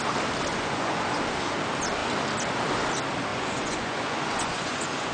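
Steady rush of ocean surf, with faint short high-pitched chirps scattered through it.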